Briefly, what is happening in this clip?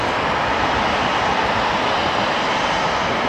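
Jet airliner engines running: a steady, dense noise with a faint whine.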